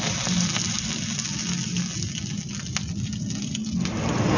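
Small fire on a burning plastic toy airplane, crackling and sizzling with scattered sharp pops. From about four seconds in a louder, fuller hiss builds up.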